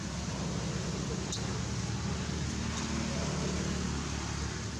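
Outdoor ambience: a steady low rumble with faint, indistinct voices in the background and a brief high click about one and a half seconds in.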